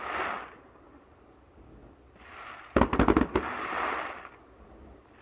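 Distant fireworks: a quick cluster of several bangs about two and a half seconds in, with a rushing, crackling hiss just before and after it. The tail of an earlier hiss fades at the start.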